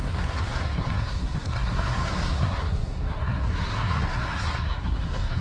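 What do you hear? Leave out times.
Wind rushing over a helmet- or body-mounted GoPro microphone while skiing, with the hiss and scrape of ski edges on groomed snow.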